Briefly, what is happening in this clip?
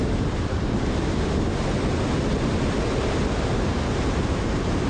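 Steady wind and tyre noise of a car driving at road speed.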